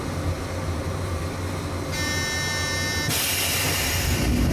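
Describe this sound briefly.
Toyama Chiho Railway 14760-series electric train standing at a station, its equipment giving a steady low hum.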